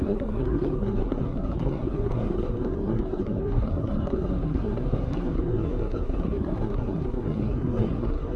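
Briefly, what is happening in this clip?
Weight-shift microlight trike's engine and propeller running steadily in flight at constant power, a loud, even drone with no change in pitch.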